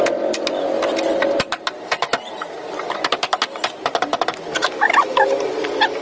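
Plastic door trim panel of a Tata Indica Vista being fitted back onto the door: a run of sharp clicks and taps as it is pressed and knocked into place, coming in quick clusters from about one and a half seconds in.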